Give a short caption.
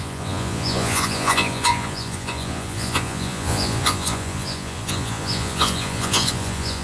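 Scattered clicks and knocks of a metal gas canister being handled and screwed onto a portable parabolic-windshield camping stove. Short high bird chirps repeat in the background.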